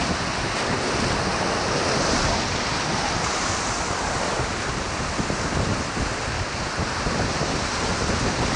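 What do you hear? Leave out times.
Whitewater rapids rushing steadily around a raft, with wind buffeting the microphone.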